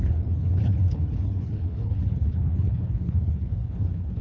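Motorcycle engines running, a steady low drone.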